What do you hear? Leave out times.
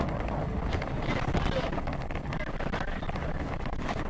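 Loud, harsh vehicle noise with wind buffeting the microphone, overdriven throughout.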